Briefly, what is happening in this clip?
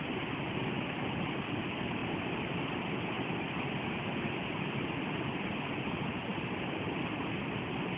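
Fast-flowing river running over rocks: a steady, even rush of water with no breaks.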